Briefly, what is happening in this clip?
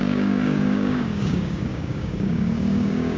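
Road traffic: a steady rush of passing vehicles.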